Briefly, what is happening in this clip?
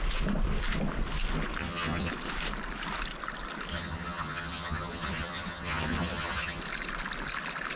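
Rainwater trickling in a small channel through wet grass.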